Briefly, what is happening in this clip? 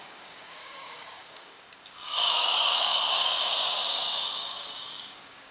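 A person breathing audibly in time with deep hand pressure on the abdomen during a chi abdominal massage.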